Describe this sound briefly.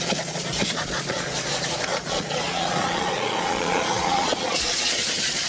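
Vacuum cleaner running, its hose and crevice tool sucking along the car's rear seat and rubber floor mat.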